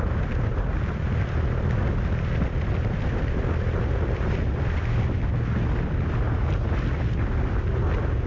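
2018 Honda Grom's 125 cc single-cylinder engine running steadily at riding speed through a Yoshimura RS-2 aftermarket exhaust, mixed with heavy wind buffeting on the microphone.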